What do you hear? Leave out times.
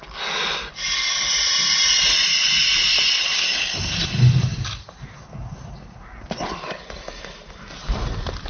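A man blowing up an inflatable swim buoy by mouth.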